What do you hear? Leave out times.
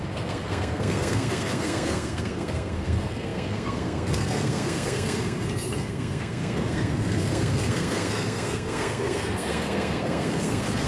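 Container-laden double-stack well cars of a Union Pacific intermodal freight train rolling past: a steady rumble of steel wheels with rhythmic clacking over rail joints.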